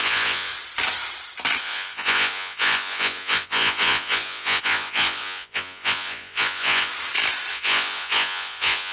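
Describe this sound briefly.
DeWalt cordless impact driver hammering the oil pan bolts down on a Honda D16 short block, in short bursts of rapid clattering one bolt after another, with brief pauses between.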